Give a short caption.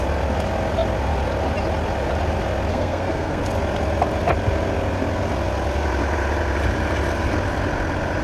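An engine idling steadily with a deep, even low drone.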